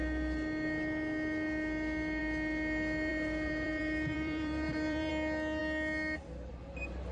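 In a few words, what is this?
tone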